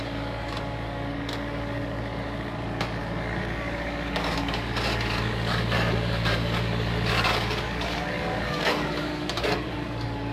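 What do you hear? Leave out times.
Komatsu PC45 mini excavator's diesel engine running steadily under hydraulic load while digging, with repeated clanks and scrapes of the steel bucket and arm working in the soil.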